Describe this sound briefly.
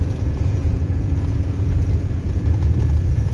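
Car driving on a rough dirt road, heard from inside the cabin: a steady low rumble of engine and tyres, with a few light ticks and rattles.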